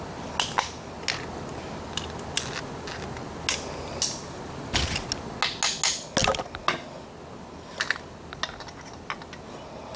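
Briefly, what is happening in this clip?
Steel parts of an 1851 Navy percussion revolver clicking and clinking as it is put back together by hand: the cylinder on its arbor and the barrel fitted to the frame. Scattered sharp metal clicks.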